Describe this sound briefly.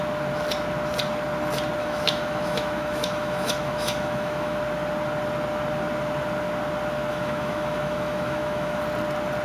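Whittling knife cutting chips from a wooden carving blank.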